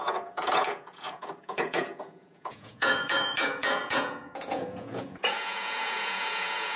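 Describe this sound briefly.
Metal clanks and clicks from a sheet-metal disk being set into a lathe's chuck and the jaws tightened with a chuck key.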